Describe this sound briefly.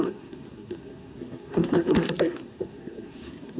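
Clattering knocks and handling noises on a kayak while a small channel catfish is unhooked, in two bursts.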